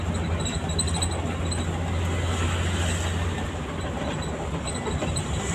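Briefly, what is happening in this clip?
Coach bus cabin on the move: steady engine drone mixed with road noise and body rattle.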